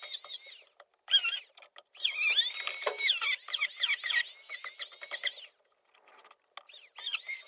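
Electric hand planer cutting across a wooden board panel: a high-pitched motor whine that spins up, holds, and dips in pitch under load, with rattling clicks as it cuts. It stops and starts several times, with a pause of about a second near the end.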